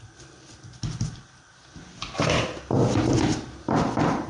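Hands and a flexible plastic scraper pressing and shaping a log of semolina dough on a cloth-covered table: a few soft knocks and rubs, starting about two seconds in.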